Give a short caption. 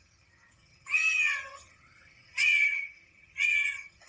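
Recorded cat meows played from a mobile phone.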